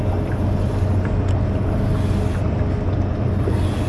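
Boat motor running at a steady low hum.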